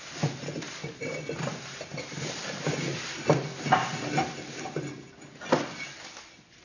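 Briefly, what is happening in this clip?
An old gas-forge liner being pried and broken out of its steel housing by gloved hands: irregular scraping, crumbling and clattering of liner pieces against the metal shell, with rustling as pieces go into a plastic bag.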